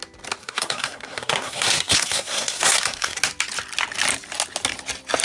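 Plastic toy packaging of a Shopkins 12-pack crinkling and crackling as it is pulled open by hand. The crackles come in a rapid, irregular run and grow denser after about a second and a half.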